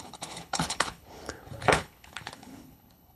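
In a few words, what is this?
impact driver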